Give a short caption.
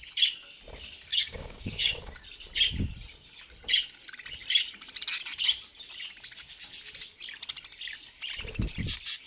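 A flock of budgerigars chattering in a dense, continuous stream of high chirps and warbles.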